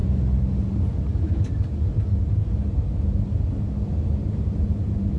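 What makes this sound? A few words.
vehicle interior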